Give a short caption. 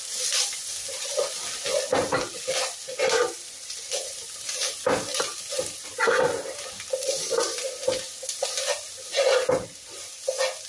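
A spoon scraping and stirring onions, garlic and ground spices around a soup pot in irregular strokes, with a light sizzle under it as the spices toast.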